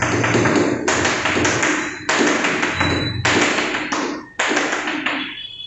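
Chalk on a blackboard, rapid tapping and scratching as rows of short dashes are drawn. It comes in five runs of about a second each, each starting sharply.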